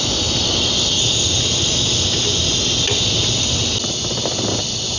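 Steady high-pitched hiss of background noise, with one sharp click about three seconds in.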